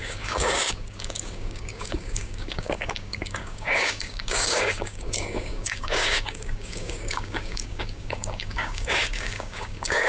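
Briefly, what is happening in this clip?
Biting and chewing of soft durian flesh.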